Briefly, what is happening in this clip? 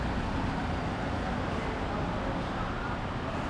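City street traffic ambience: vehicles running along the road as a steady noise bed.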